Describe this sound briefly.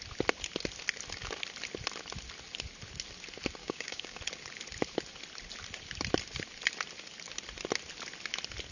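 Rain falling, with dense, irregular raindrops ticking sharply on a surface over a steady hiss.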